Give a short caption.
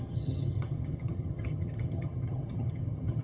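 Light scattered clicks and taps of a rubber-banded phone being handled on a hard work surface.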